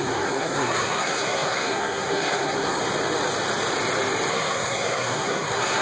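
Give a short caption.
A fire truck's engine running steadily, mixed with the rush of water from the hoses.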